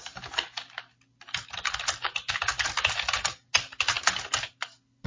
Old Keyboard Typing 2
Typing sounds from an old computer keyboard.
keyboard, old, type, vintage